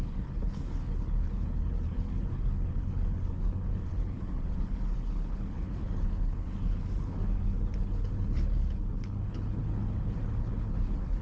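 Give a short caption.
BMW X5 being driven: a steady low rumble of engine and road noise.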